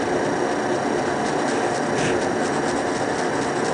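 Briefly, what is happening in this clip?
Pencil rubbing and scratching across paper as a drawing is shaded in, under a loud steady hiss with a faint hum.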